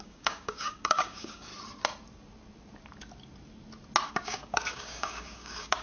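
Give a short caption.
A metal teaspoon scraping and clicking against a thin plastic yogurt cup as yogurt is scooped out.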